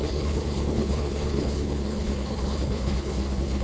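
Suzuki Hayabusa's inline-four engine running steadily while the motorcycle is ridden at road speed, a constant low drone with road and air noise over it.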